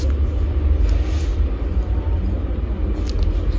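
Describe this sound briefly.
A steady low rumble, with faint scattered clicks and smacks from puppies suckling at their mother's teats.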